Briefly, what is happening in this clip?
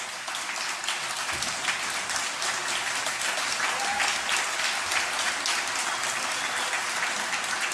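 Audience applauding.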